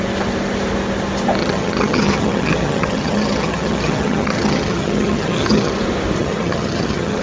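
Seven-month-old kitten purring faintly and steadily while it is scratched under the chin, a sign of contentment. A few soft rustles of fingers in its fur come about two to three seconds in and again before the end.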